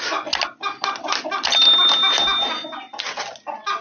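Metal clicks and clinks from a small padlock and door hasp being unlocked and worked by hand, with one clink about one and a half seconds in that rings briefly like a little bell.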